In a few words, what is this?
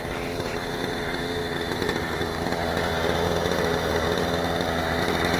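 model helicopter engine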